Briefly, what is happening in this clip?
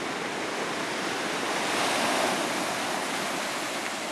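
Ocean surf washing in and foaming over rocks and pebbles.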